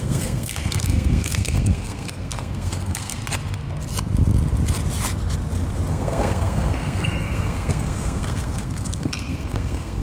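Communion host being broken and handled close to the microphone: dry crackling and sharp little clicks, thickest in the first half, with a low rumble underneath.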